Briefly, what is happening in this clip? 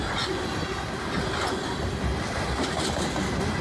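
Freight train's tank cars and covered hoppers rolling past close by.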